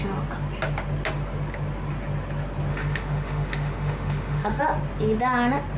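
Light clicks and taps of a tablet being handled and fitted into the clamp of a plastic tablet stand, over a steady low hum pulsing about four times a second. A woman's voice comes in briefly near the end.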